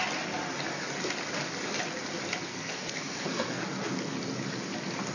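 Quail pieces deep-frying in a kadai of hot oil: a steady sizzle and bubbling, with scattered sharp crackles.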